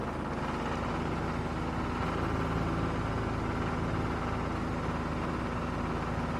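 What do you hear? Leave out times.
Tractor engine idling steadily.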